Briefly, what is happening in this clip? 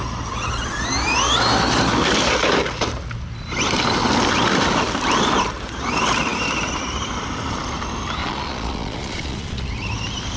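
Redcat Camo TT Pro RC trophy truck's electric motor whining in repeated throttle bursts, the pitch rising as it accelerates and dropping away when the throttle is released, over the noise of its tyres on wet gravel.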